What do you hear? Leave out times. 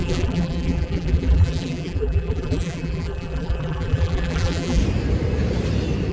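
Double-stack intermodal container train rolling past at close range: a steady rumble of the well cars' wheels on the rails, with repeated clicks of the wheels over the rail joints.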